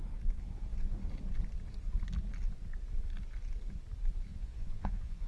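Wind buffeting the microphone: a low rumble that rises and falls in gusts.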